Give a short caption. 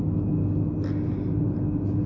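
Steady low background hum with a few small clicks and taps of work on a phone's internals.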